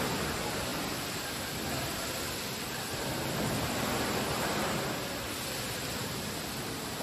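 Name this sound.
geyser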